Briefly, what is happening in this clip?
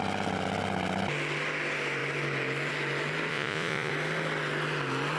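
Tuned tractor-pulling tractor engine running loud and steady.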